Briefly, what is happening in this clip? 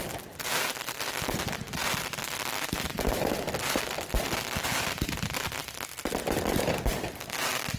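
Consumer aerial firework cakes from a Military Box kit going off in quick succession: repeated sharp booms of shells bursting, with the dense crackle of crackling stars between them.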